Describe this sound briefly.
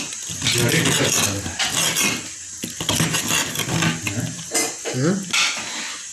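Kitchen knife cutting raw chicken on a plastic cutting board: a series of irregular knocks of the blade against the board.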